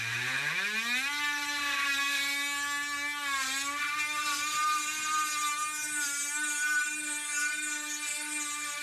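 Dremel Stylus rotary tool with a diamond bit drilling a hole through glass held under water. Its motor whine rises in pitch over about the first second as it spins up, then holds steady, with a brief dip in pitch a few seconds in.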